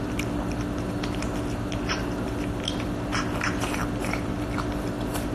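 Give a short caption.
A cat eating raw chicken from a stainless steel bowl.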